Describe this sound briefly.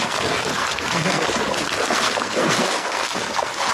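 Shallow creek water running and splashing steadily, with irregular small splashes throughout.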